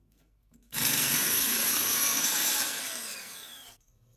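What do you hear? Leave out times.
Electric drill with a twist bit boring holes in mild steel.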